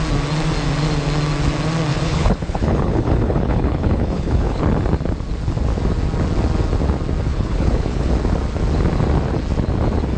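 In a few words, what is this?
drone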